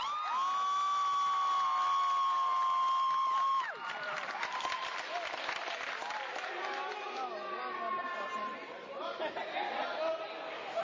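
A group of male voices entering one after another and holding one long loud call in unison for about four seconds, cut off sharply, followed by crowd cheering and chatter with more held voices near the end.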